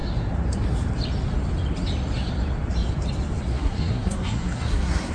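Small birds chirping faintly and repeatedly over a steady low outdoor rumble.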